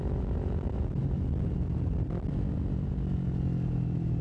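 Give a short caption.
Kawasaki Ninja 400's parallel-twin engine through an Akrapovic full-system exhaust.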